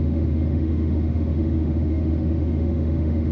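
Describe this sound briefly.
Steady airliner cabin noise inside a Boeing 737 in flight, heard from a seat over the wing: a loud, even low rumble of engines and airflow with a few faint steady tones held above it.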